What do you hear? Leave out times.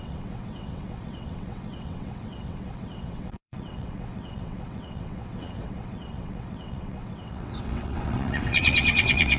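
American goldfinch calling.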